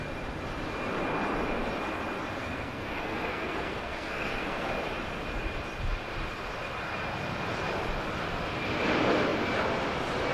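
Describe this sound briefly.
Boeing 767-300 twin-engine jetliner at takeoff power during its takeoff roll and climb-out.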